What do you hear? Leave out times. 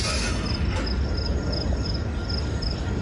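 Double-stack intermodal freight train rolling past: a steady low rumble of steel wheels on the rails.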